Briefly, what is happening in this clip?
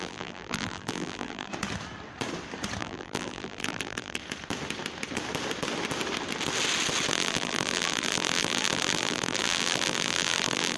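Fireworks display bursting close overhead.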